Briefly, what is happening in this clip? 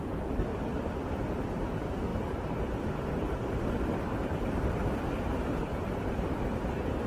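Steady wind noise on the microphone mixed with tyre and road noise from a vehicle driving along an asphalt road.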